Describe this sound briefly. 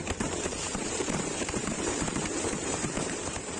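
Professional fireworks display: firework batteries and aerial shells firing in a dense, continuous barrage of bangs and crackling.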